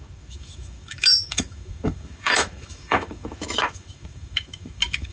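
Sharp metallic clicks and clinks as the Zippo hand warmer's metal burner unit and case are handled and fitted together, a dozen or so in irregular succession. The loudest comes about two and a half seconds in, and one near the start rings briefly.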